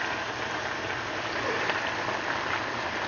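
Beer-and-water broth boiling in a wok around potatoes, corn and onions: a steady bubbling hiss with a few faint ticks.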